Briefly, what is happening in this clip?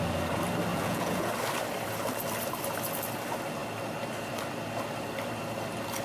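Pool water splashing and sloshing as German Shepherd dogs swim and paddle, with scattered sharper splashes.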